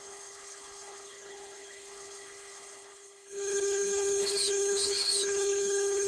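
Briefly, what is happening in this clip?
Homemade CNC router's 2.2 kW spindle running with a steady high whine while its bit mills copper-clad PCB board.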